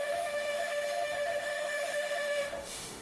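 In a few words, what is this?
train whistle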